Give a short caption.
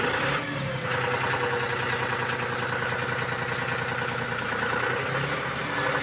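John Deere 5210 GearPro's turbocharged diesel engine running.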